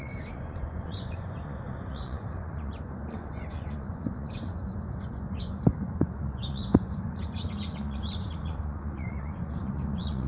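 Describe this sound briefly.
Small birds chirping and calling again and again over a steady low background rumble, with a few sharp clicks scattered through.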